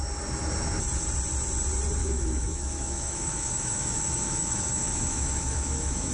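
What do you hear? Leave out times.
DMG MORI CTX beta 1250 TC turn-mill machining center running as its milling head swivels.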